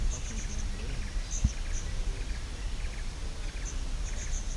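Jungle river ambience: three short runs of rapid, high chirps from wildlife over a steady low wind rumble on the microphone. Dull knocks sound about one and a half seconds in and again near the end.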